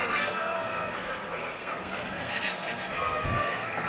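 Busy crowd: many people talking at once, with voices close by and overlapping. A short, low thump comes about three and a half seconds in.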